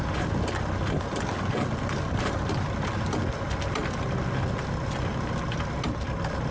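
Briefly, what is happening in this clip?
A boat engine running steadily, with scattered sharp clicks and knocks over it.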